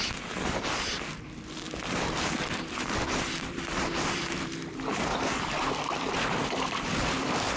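Water splashing and lapping close to the microphone as a trout is brought to the landing net beside a float tube, with wind rushing on the microphone. A faint steady hum sits underneath from about one and a half to four and a half seconds in.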